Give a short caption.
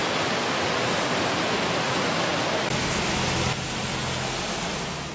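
Steady roar of fast-flowing floodwater rushing across and alongside a road.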